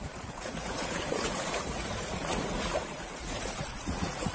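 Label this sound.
ocean waves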